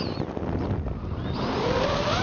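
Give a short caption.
An FPV quadcopter's electric motors and propellers whining, heard through its onboard camera.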